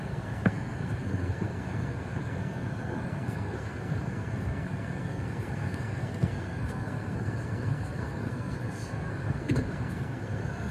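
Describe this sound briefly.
A car running and driving slowly, heard from inside the cabin as a steady low rumble, with a couple of brief clicks.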